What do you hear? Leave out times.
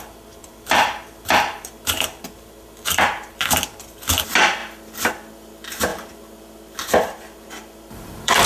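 Kitchen knife chopping vegetables on a wooden cutting board.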